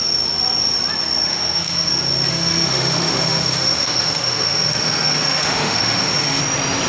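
Low engine rumble of a passing vehicle, growing louder near the end, under a steady high-pitched whine, with a couple of faint light clicks.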